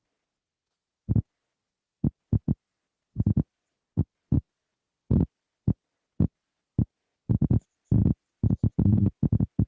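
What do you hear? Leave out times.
Typing on a computer keyboard.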